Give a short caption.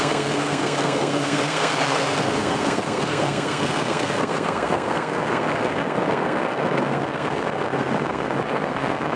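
Drone in flight, heard from the camera it carries: steady propeller and motor noise with wind rushing over the microphone and a faint high whine.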